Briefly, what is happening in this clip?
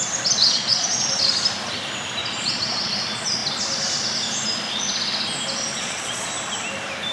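Birds calling in woodland: many short, high chirps and trills one after another.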